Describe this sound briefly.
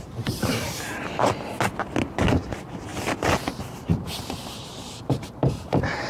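Ripstop nylon vane cover rustling and scraping as it is worked down over a wind-vane self-steering vane, with scattered knocks and taps from handling.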